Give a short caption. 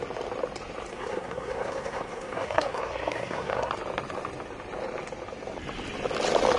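Homemade RC toy tractor driving over rough concrete: its small electric gear motor runs with the wheels rattling and grinding on the gritty surface.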